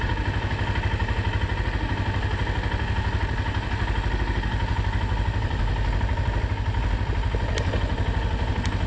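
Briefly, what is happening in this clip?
Quad bike (ATV) engine running steadily at an even pitch, with a heavy low rumble underneath and no revving.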